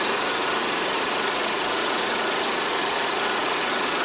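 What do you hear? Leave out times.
Tecumseh four-stroke engine of a Snapper Hi Vac push mower running steadily, not sounding its best, on its first run after a carburettor swap and a cleaning of its oil-caked cylinder head.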